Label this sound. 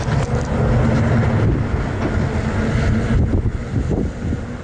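wind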